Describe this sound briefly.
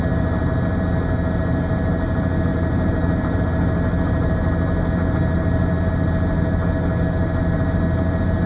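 Steady drone of a news helicopter's engine and rotor heard over an open cabin microphone, with several constant tones over a low rumble.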